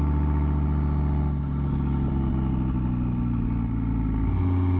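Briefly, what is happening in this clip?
Audi RS3 8V's turbocharged 2.5-litre five-cylinder heard through its RS exhaust in Dynamic valve mode.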